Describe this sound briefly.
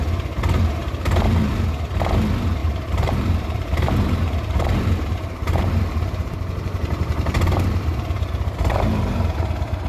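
Yamaha NMAX scooter's engine running with the rear wheel spinning on the stand, the throttle opened and eased off.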